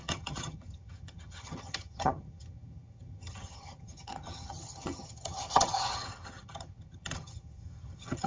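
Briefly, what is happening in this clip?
Soft paper rustling, scrapes and small clicks as a picture-book page is turned and the book is handled.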